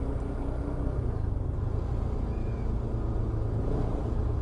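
Bajaj Pulsar RS200 motorcycle's single-cylinder engine running steadily.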